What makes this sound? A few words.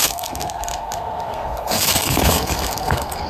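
plastic bag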